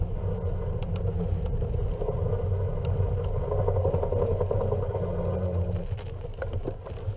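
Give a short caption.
Wind rushing over the action camera's microphone and tyres rolling over a sandy dirt track as a Haibike Overvolt electric mountain bike is ridden, with a steady rumble.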